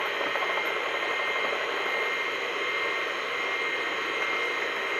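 Steady hiss of a running 286 PC, with a thin steady whine over it.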